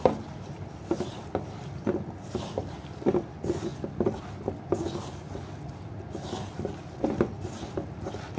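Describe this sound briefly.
Hands mixing raw chicken pieces with gram flour and wet spice paste in a metal bowl: irregular soft squelching and patting, with sharper knocks against the bowl.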